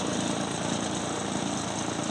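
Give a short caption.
Chaff cutter running steadily, chopping green maize stalks into silage and blowing the chopped fodder out through its delivery pipe, over the steady drone of the engine that drives it.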